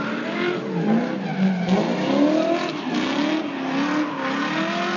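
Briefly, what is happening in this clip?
Drift cars sliding under power: high-output engines revving up and down over and over, with tyres screeching.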